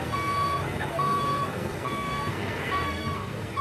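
Box truck's reversing alarm beeping, one steady mid-pitched beep a little more often than once a second, over a low rumble.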